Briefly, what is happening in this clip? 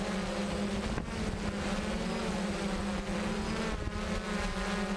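DJI quadcopter's electric motors and propellers buzzing steadily, close to the on-board camera, with wind buffeting the microphone.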